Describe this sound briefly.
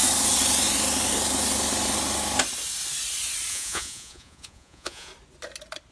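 A gravity-feed air spray gun hissing steadily as it sprays paint onto a steel wheel.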